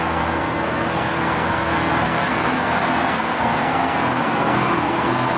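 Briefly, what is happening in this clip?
Audi road cars driving past at slow parade pace.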